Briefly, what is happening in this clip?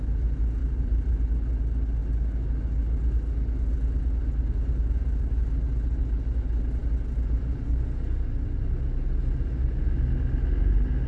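Steady low rumble of engine and road noise heard inside the cabin of an Isuzu Panther creeping along in slow, stop-and-go toll-road traffic.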